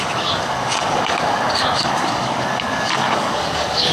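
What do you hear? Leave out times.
Morakniv 106 sloyd knife taking short paring cuts along an alder spatula handle.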